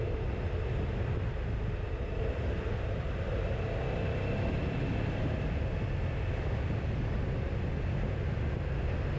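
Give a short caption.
Motorcycle running at a steady cruising speed on the highway: a constant low engine drone under heavy wind rushing over the bike-mounted microphone.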